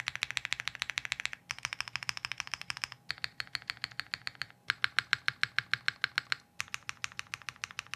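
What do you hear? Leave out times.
Typing on a CKW 80 mechanical keyboard with stock KTT Hyacinth linear switches on a POM plate and GMK keycaps.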